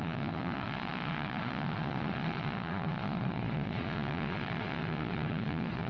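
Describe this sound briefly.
Jet airliner's engines running, getting louder in two steps.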